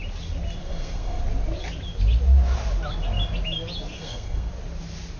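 Small birds chirping in short bursts, over a low rumble on the microphone that swells to its loudest about halfway through.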